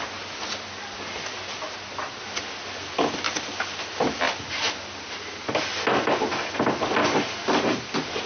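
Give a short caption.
Socked feet stepping and sliding on a wooden floor: scattered light knocks and rubbing scuffs.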